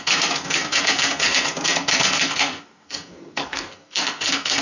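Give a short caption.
1972 Adler Tippa ultra-portable manual typewriter being typed on: a fast, dense run of keystrokes with the typebars clacking against the platen, broken by several brief pauses.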